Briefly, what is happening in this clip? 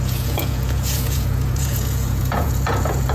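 Broccoli sizzling loudly as it is stirred and tossed in a hot stainless-steel frying pan.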